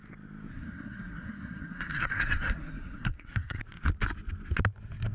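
Turbocharged Arctic Cat M8 snowmobile's two-stroke engine idling steadily, with a series of sharp knocks and scrapes between about one and a half and four and a half seconds in as the camera is handled and turned.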